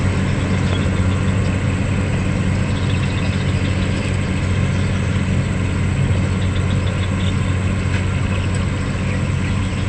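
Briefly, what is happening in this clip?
Diesel engine of a Caterpillar 120H motor grader running steadily while it grades a dirt road.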